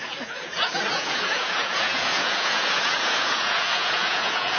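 People laughing over a steady rushing background noise.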